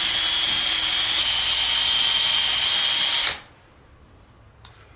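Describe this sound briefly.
Makita cordless drill spinning a wooden spindle hard against a softwood hearth board to grind out a friction-fire ember.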